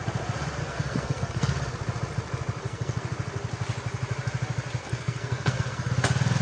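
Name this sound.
motorcycle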